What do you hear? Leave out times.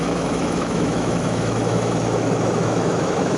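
Police helicopter flying low overhead, its turbine and two-blade main rotor running steadily.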